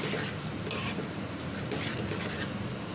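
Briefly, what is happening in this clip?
Steel spoon stirring a curd-and-cream gravy in a pan, with short scraping strokes against the pan, over a steady low hum.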